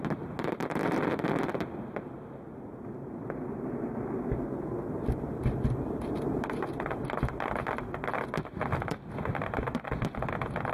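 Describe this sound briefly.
Aerial fireworks going off.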